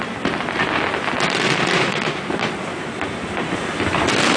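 A fireworks display: many aerial shells bursting in quick succession, overlapping with one another, with a loud run of bursts near the end.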